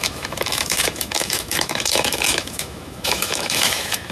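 Clear plastic packaging being handled and opened by hand, crinkling in quick irregular rustles and clicks. The crinkling is dense at first, pauses about three seconds in, and then comes in a few sparser rustles.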